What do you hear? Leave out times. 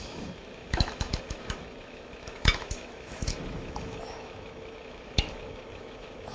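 Irregular light clinks, taps and scrapes of a plastic spoon against a glass jar and a skillet as honey is scraped out and stirred into the sauce.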